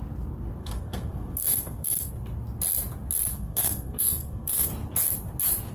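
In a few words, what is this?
ratchet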